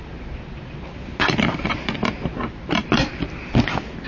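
A plastic DVD case and disc being handled: several small clicks and taps start about one and a half seconds in, the sharpest near the end as the disc is pressed back onto the case's centre hub.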